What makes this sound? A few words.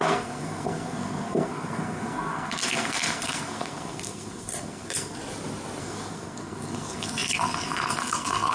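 water pouring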